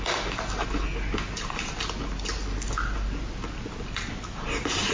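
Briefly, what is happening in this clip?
Close-up chewing and mouth sounds of someone eating soft cream-filled mousse cake, with occasional light clicks of a metal fork against the teeth and the plate.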